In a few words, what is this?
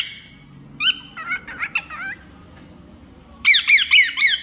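cockatiel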